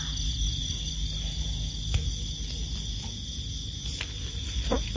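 Night insects, crickets, chirping steadily: one high continuous trill with a higher pulsing chirp over it. A few soft clicks and brief rustles break through near the middle and the end.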